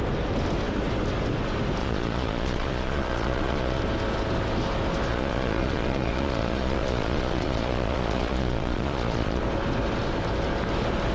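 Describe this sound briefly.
Motorcycle riding at road speed: the engine runs steadily under a heavy, continuous rush of wind on the microphone.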